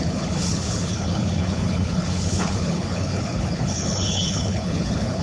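Steady low engine-like rumble, with a short high chirp about three and a half seconds in.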